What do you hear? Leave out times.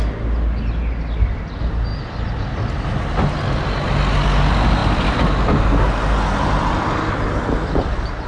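Street traffic.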